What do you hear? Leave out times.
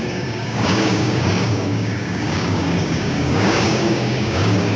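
Monster truck's supercharged V8 engine revving hard, its pitch rising and falling again and again as the truck is driven through freestyle moves, including standing up on its front wheels.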